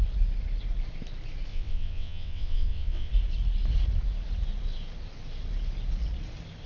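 Outdoor rural ambience: an uneven low rumble, with faint steady high chirping from insects and birds behind it.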